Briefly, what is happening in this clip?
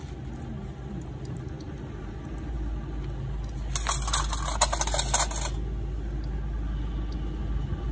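Steady low rumble of street traffic.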